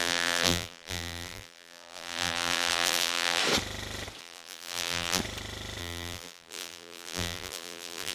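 Airsoft electric guns firing rapid full-auto bursts, about four bursts with a fast buzzing rattle, amid a wash of other gunfire and clicks.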